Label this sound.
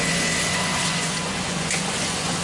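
engine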